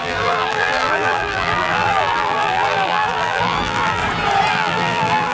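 Spectators shouting and cheering, many voices at once, over the hoofbeats of racehorses galloping on a dirt track.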